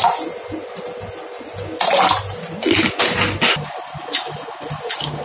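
Water splashing in a plastic basin in a sink: vinegar is poured in from a plastic bottle, then bunches of parsley are pushed under and swished by hand. Two loud splashes, one right at the start and one about two seconds in, then lighter splashes.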